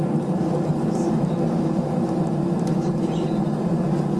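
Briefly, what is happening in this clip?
Steady cabin hum inside an Airbus A319 while it taxis, with its jet engines at taxi power and the cabin air system running. A few faint ticks come now and then.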